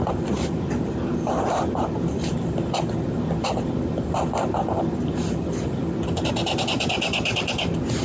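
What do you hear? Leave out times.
Chisel-tip marker scratching and squeaking across sketchbook paper in short bursts of quick back-and-forth strokes, filling in a shape.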